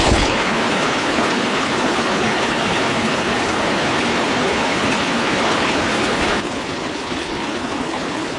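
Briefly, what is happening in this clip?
Small forest stream rushing over rocks, a steady rushing noise.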